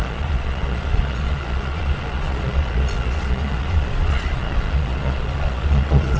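JR Tokaido Line electric train running at speed, heard from inside the carriage: a steady low rumble of wheels on rails, with a few faint clicks.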